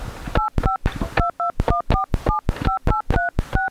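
Push-button telephone keypad sounding its touch-tone beeps as the number keys are pressed: about eleven short two-note beeps in quick, uneven succession, each with a key click, faint.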